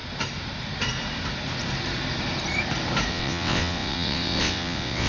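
Amtrak Superliner passenger cars rolling slowly over the track: a steady rumble with scattered, irregular sharp clicks.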